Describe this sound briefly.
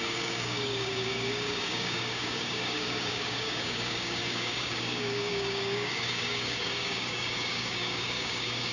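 Shopsmith bandsaw running while cutting a circle in a wood round that is turned on a circle-cutting fixture's pivot pin.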